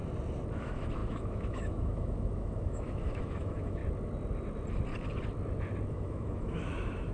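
Steady low rumble of wind buffeting the microphone, with a few faint short rattles from the spinning reel being cranked while a fish is played.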